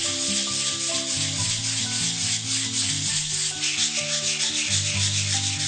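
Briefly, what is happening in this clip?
Coarse sandpaper rubbed by hand in circles over a wooden cutting board.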